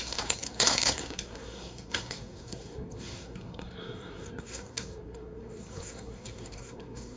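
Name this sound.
card pack wrapper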